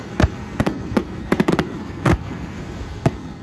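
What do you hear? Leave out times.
Aerial fireworks display.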